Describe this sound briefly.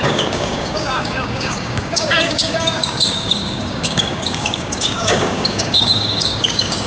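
Footballers calling and shouting to each other across an outdoor pitch, with scattered thuds of the ball being kicked and bouncing on the hard playing surface.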